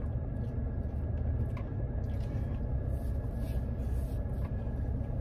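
Steady low rumble of a car idling with its cabin fan running, heard from inside the car, with soft clicks and rustles of eating over it.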